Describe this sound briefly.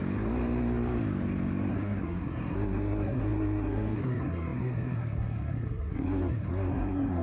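KTM SX-F 250 four-stroke single-cylinder motocross engine being ridden hard, its revs rising and falling over and over as the rider accelerates and shifts along a dirt track, with rattling from the bike.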